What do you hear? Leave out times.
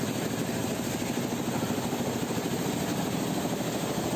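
Stone-crushing machinery running, a loud, continuous mechanical rattle with a fast, even pulse that does not change.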